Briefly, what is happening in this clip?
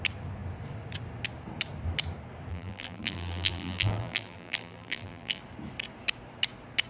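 Steel fire striker struck against a hand-held stone, flint-and-steel style.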